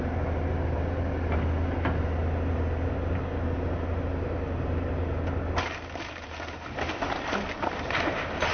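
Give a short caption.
Doosan tracked excavator's diesel engine running with a steady low hum, while its bucket tears into a wood-frame house: repeated cracking, splintering and crashing of siding and framing.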